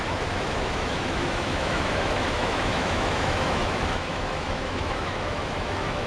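Steady busy-street ambience: the murmur of a large crowd of pedestrians mixed with city traffic noise, swelling slightly in the middle.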